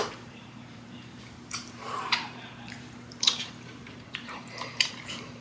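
Close-up chewing and mouth noises: scattered wet smacks and short crunchy clicks, the sharpest right at the start, over a steady low hum.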